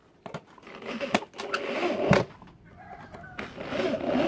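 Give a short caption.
Electric drill-driver driving screws into the back cover of a subwoofer box: several bursts of motor whine that rise and fall in pitch, with clicks and knocks from handling the screws and panel between them.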